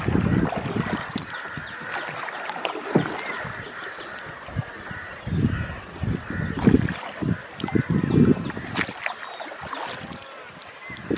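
Rowboat on the river: irregular low knocks and splashes of the boat and oars, over a steady mix of bird calls, with one short high rising chirp repeated about every three seconds.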